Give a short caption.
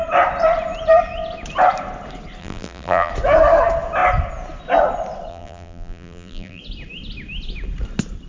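A pack of hunting dogs baying and yelping on a trail through the brush, many overlapping cries in a steady run.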